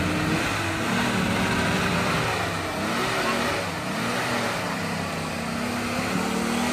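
An off-road vehicle's engine revving up and down as it works through deep mud, with onlookers' voices mixed in.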